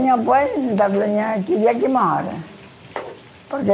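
A voice singing in long, held, slightly wavering notes through the first two and a half seconds, then starting again near the end.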